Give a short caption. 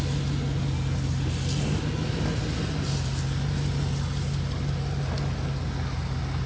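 A pickup truck's engine, just started, runs steadily at low speed as the truck is moved a short way.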